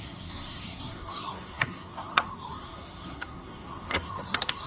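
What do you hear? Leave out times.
Scattered light metal clicks of a 19mm socket and extension being fitted onto a scooter's oil drain plug, including a quick run of three clicks, with birds chirping faintly in the background.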